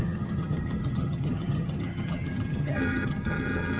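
Steady low rumble of vehicles and crowd, then a vehicle horn honking twice near the end: a short honk and then a longer one.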